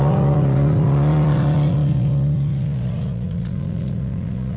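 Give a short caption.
A car engine revs up and holds at high revs.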